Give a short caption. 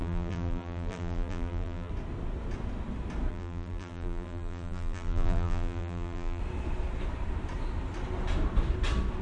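A JR 201-series electric train heard from inside a passenger car while running: a steady low rumble of wheels on rail, with a few sharp knocks.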